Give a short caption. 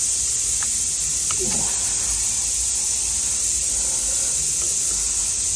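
Steady background hiss with a few faint small metallic clicks as circlip pliers work a circlip into the bore of a diesel turbo boost modulator housing.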